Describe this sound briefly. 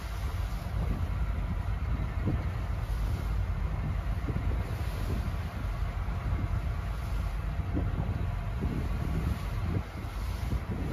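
Boat running at speed: a steady engine drone mixed with wind buffeting the microphone and water rushing and splashing along the hull.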